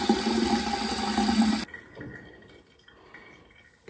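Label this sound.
water tap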